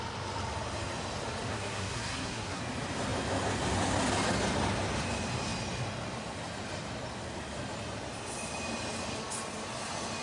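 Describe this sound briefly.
CSX freight train passing close.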